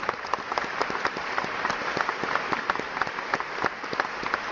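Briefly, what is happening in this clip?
Concert audience applauding: dense, steady clapping from many hands.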